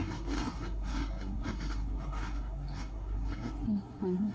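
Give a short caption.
Close-miked chewing and wet mouth smacking while eating fried fish balls with salad, with many sharp clicks and small crunches.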